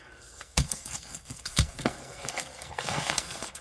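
Brown kraft paper bag rustling and crinkling as it is handled on a gel printing plate, with two light knocks about a second apart. A louder crinkling rustle near the end as the paper is peeled up off the plate.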